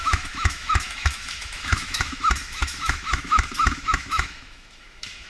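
Airsoft guns firing: a run of sharp shots about three a second, each with a short metallic ping, that stops about four and a half seconds in.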